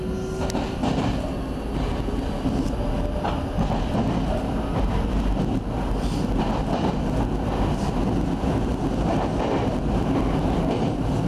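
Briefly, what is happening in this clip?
Electric commuter train on the Meitetsu Komaki Line, heard inside the passenger car.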